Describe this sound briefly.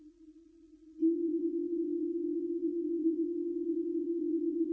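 Speaker polarity test tone from a Maxell MD-CL MiniDisc lens-cleaner test disc.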